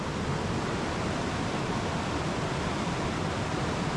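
Creek water rushing steadily over a small rocky cascade.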